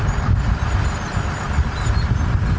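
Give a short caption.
Engine of a WWII armoured vehicle running as it drives along, a steady low engine sound that starts abruptly and carries on throughout.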